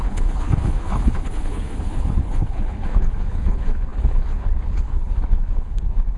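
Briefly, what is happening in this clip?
Steady low rumble of a car rolling slowly along a dirt road, with wind buffeting the microphone.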